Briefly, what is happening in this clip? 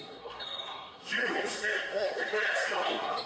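A basketball being dribbled and bounced on a hardwood gym floor during play, mixed with indistinct voices echoing in the large hall.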